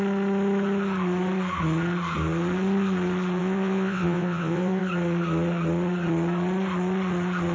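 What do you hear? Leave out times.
Nissan 350Z's V6 held high in the revs while the car drifts, rear tyres spinning and sliding on wet concrete.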